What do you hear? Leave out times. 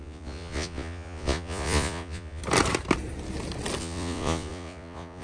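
Paper grocery bags rustling and crinkling as they are lifted from a shopping cart and set down in a car trunk, with a few sharper knocks.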